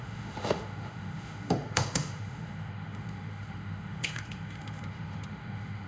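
An egg being tapped and cracked open by hand over a frying pan: a few sharp knocks about two seconds in, then a brittle crack of shell a little after four seconds, over a steady low hum.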